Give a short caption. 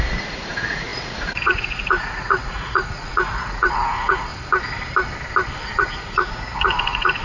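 Frogs calling.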